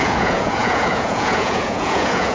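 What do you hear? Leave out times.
JR limited express electric train running through a station at speed, a loud rush with the wheels clacking over the rail joints.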